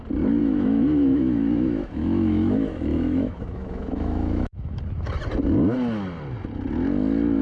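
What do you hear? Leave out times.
A KTM 300 EXC two-stroke single-cylinder enduro engine being ridden on a trail, its note rising and falling as the throttle is opened and closed, with frequent short dips where the throttle is shut.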